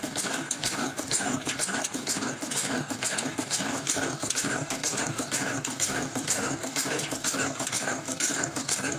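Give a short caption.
Old desi stationary diesel engine running steadily, an even, rapid mechanical beat that holds constant throughout.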